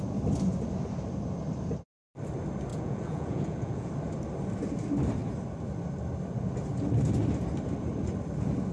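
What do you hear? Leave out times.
Steady running noise of a passenger train, heard from inside the carriage, with irregular swells.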